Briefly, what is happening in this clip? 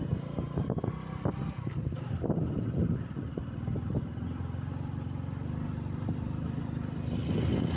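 Engine and road noise of a moving vehicle, a steady low rumble.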